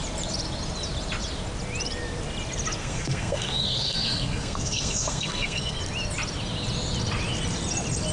Sound effects > Animals
PORTUGAL MORNING LAKE 3
Some recordings made around sunrise closer to a lake near a forest. Frogs and birds can be heard, Unprocessed recordings made with Zoom recorder
BIRDSONG, FROGS, LAKE, NATURE, WILDLIFE